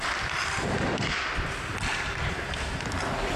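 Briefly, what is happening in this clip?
Ice hockey skates scraping and carving on the ice while a stick knocks the puck a few times in sharp taps, under a heavy low rumble of wind and movement noise on the worn action camera.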